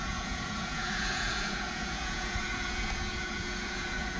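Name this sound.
scrub brush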